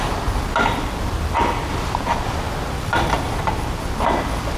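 A wrench clicking on an 18 mm hydraulic hose fitting as it is worked around. About six short, sharp clicks come roughly two-thirds of a second apart.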